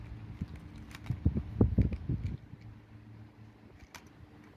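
Small plastic toys being handled, knocking and clattering against each other: a run of knocks and clicks about halfway through and one sharp click near the end, over a steady low hum.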